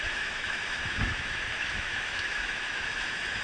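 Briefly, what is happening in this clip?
Shallow river water rushing over a rock ledge in small rapids: a steady rushing hiss, with scattered short low bumps.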